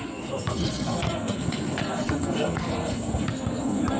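A basketball bouncing on an outdoor hard court: several sharp, irregular thuds, with players' voices in the background.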